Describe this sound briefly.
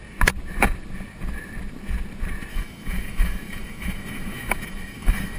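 Polo pony cantering with the camera mounted on it: a steady rhythm of hoofbeats on turf, with four sharp loud knocks close to the microphone.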